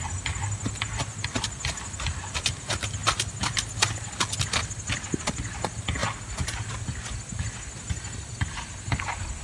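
Hoofbeats of a ridden horse moving over a gravel ring: a run of irregular sharp strikes on the stony footing.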